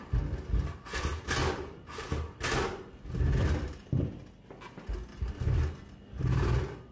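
Hands handling and turning a two-slice toaster on a table: a string of knocks, bumps and rubs against its metal housing, with a longer rubbing noise near the end.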